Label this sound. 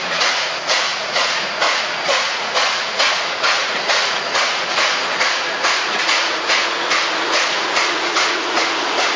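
steam locomotive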